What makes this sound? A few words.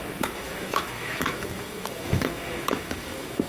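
slime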